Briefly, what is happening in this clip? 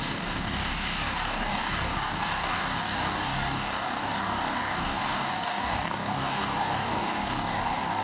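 Airbus ACH145 five-bladed helicopter hovering low, its main rotor, fenestron tail rotor and twin turbines running steadily with a thin high whine.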